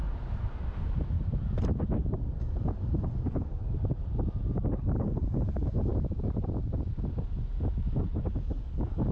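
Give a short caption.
A car driving slowly, its rumble mixed with wind buffeting the microphone.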